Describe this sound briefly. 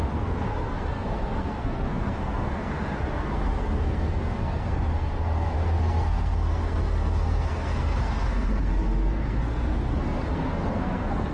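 City street traffic noise: cars passing on the road, a steady wash of road noise over a constant deep rumble.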